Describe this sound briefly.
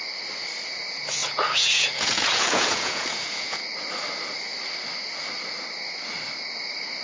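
Steady chorus of crickets trilling at two constant high pitches.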